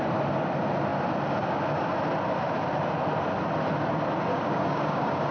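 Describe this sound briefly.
Airbus A319 jet engines running at taxi power.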